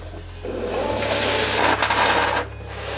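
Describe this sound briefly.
Cricut cutting machine's feed motor and rollers drawing in a sheet of Smart Vinyl without a mat, after its load button is pressed: a click.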